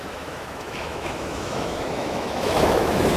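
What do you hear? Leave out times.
Ocean surf breaking and washing up a sandy beach in a steady rush.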